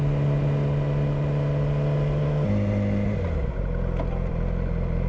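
Sportbike engine running at a steady note, then stepping down in pitch about two and a half seconds in as the rider slows and shifts, and settling to a lower note. A low rumble of wind and road noise on the helmet-camera microphone comes up near the end.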